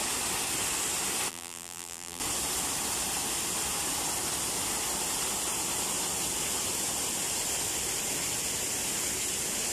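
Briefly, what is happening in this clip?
Small garden waterfall, several thin streams splashing into a shallow rock pool: a steady, even hiss of falling water.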